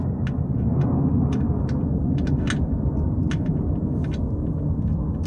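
Ratchet of a torque wrench clicking a few separate times as it tightens a transmission drain bolt, over a steady low rumble.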